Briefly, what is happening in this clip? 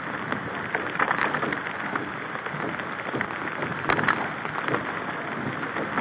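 Wind buffeting a small camera microphone on a sailing catamaran, with water splashing and slapping around the hulls as a steady, crackly noise.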